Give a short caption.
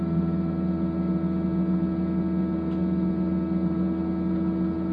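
Egg incubator's fan running with a steady electric hum at several fixed pitches.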